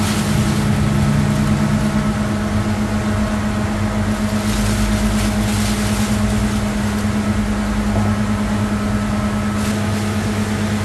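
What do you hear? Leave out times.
A steady mechanical hum, one unchanging low tone, with a few brief light clatters now and then as chickpeas and onions are dropped into the stone dizi pots.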